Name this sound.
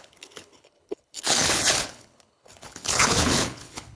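plastic wrap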